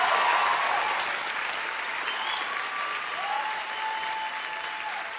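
Large concert audience applauding, with a few cheers rising above the clapping; loudest at the start and slowly dying down.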